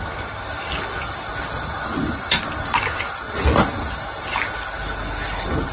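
Grated carrots being stirred into milk in a metal pan with a spoon, with several sharp clinks of the spoon against the pan, the loudest about three and a half seconds in.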